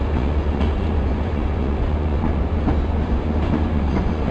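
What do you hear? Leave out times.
East Coast passenger coaches rolling slowly past a station platform, a steady rumble with wheels clicking over rail joints and pointwork throughout.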